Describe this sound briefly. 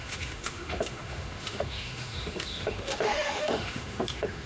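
Wet chewing and mouth-smacking clicks from a person eating rice by hand.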